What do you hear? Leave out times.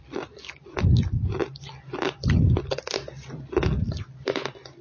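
Close-miked crunching and chewing of small white crumbly chunks in the mouth.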